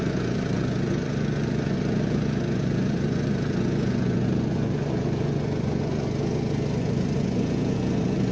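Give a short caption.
Peque-peque long-tail boat engine running steadily at an even pitch, heard from on board the moving boat.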